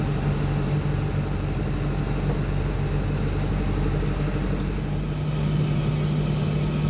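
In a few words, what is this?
heavy vehicle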